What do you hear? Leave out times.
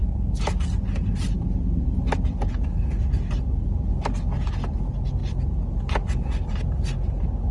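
Small knife slicing turkey sausage on a paper plate.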